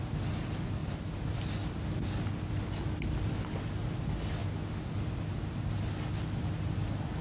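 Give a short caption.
Whiteboard marker writing on a whiteboard: about a dozen short, faint scratchy strokes at an irregular pace as letters and symbols are drawn.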